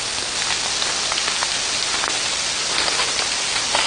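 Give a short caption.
Footsteps crunching through dry leaf litter in scattered irregular clicks over a faint steady hiss.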